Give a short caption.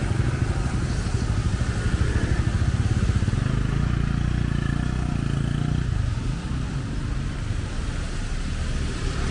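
Street traffic on a rain-wet road.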